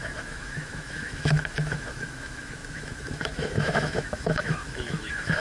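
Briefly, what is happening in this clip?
Interior of a moving car: steady low road and engine noise.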